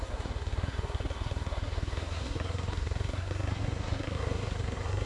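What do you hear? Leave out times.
Motorcycle engine running steadily under way, heard from the rider's seat as a low, even drone.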